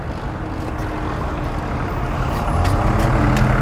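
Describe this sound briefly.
Street noise heard while riding a bicycle through city streets: steady road and wind noise.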